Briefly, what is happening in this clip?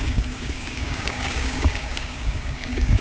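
Mountain bike riding fast down a dirt trail: tyre noise and wind buffeting the helmet-camera microphone, with scattered clicks and rattles from the bike and a faint steady hum underneath.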